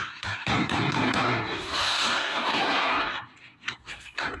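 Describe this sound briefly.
Rooster crowing several times, harsh and loud, over scattered knocks and clanks of corrugated steel deck sheets being handled.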